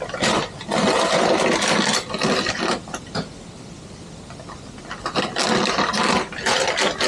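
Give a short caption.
Small plastic camera-mount parts and plastic packaging being handled and fitted together: irregular rustling, clicks and rattles.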